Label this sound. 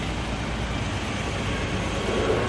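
car engine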